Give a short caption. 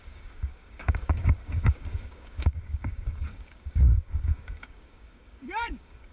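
Whitewater rapids rushing.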